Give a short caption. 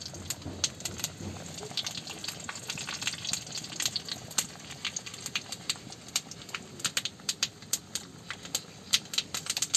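Hot oil crackling and popping in a small pan as a dal tadka of bay leaves and dried red chillies fries.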